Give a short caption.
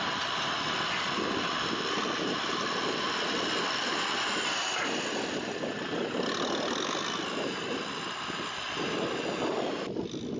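Kubota diesel tractor engine working hard under load as its front dozer blade pushes soil.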